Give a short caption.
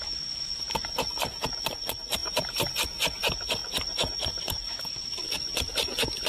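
A knife blade chopping and shaving dry sticks into kindling.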